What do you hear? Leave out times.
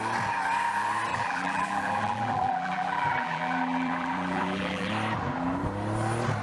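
A Nissan 300ZX (Z31) drifting in circles.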